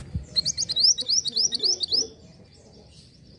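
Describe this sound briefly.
A caged minivet (mantenan gunung) singing.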